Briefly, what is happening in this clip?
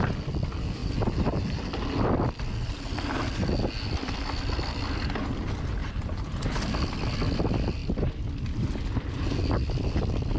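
Mountain bike descending a dirt singletrack: wind buffeting the bike-mounted camera's microphone over the steady rumble of tyres rolling on dirt, with scattered bumps and knocks from the trail.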